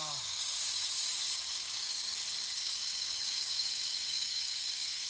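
Steady rushing hiss of air from a blower fan, with a brief vocal sound at the very start; the hiss cuts off suddenly near the end.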